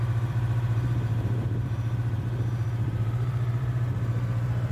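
Komatsu PC60 mini excavator's diesel engine running at a steady speed close by, a constant low drone with an even pulse.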